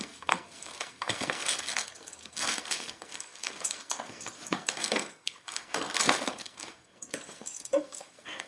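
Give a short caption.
Wrapping paper rustling and tearing, and a plastic wrapper crinkling, as a dog paws and chews at a wrapped pack of dog chews. The noise comes on and off irregularly.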